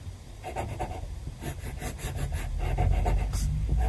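Pencil scratching on paper in a series of short strokes as a small shape is drawn. A faint low rumble builds in the second half.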